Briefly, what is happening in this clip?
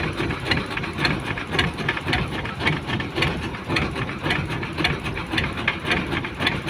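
Boat engine idling steadily, with a rapid, even knocking beat.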